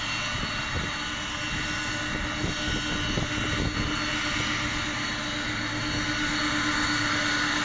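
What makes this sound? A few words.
jet engine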